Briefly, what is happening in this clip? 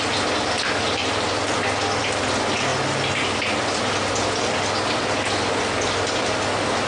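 Fritters shallow-frying in hot oil in a frying pan.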